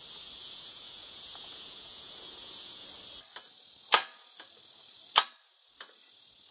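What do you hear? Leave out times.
A steady insect chorus throughout.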